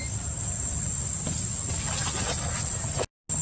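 Outdoor ambience of a steady high-pitched insect drone over a low rumble, with a short rising chirp near the start. The sound drops out completely for a moment near the end.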